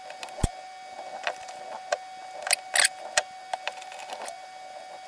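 Small sharp metal clicks and scrapes from a coax antenna connector being worked back into a receiver tuner module's sheet-metal can with a small metal tool. The clicks are scattered and irregular, with a quick cluster about three seconds in.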